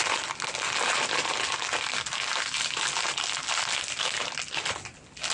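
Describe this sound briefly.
Crinkling of a Twinkie's plastic wrapper as it is peeled open and pulled off the cake.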